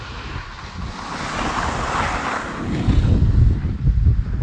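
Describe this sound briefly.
Wind buffeting the microphone of a camera carried on a moving snowboarder.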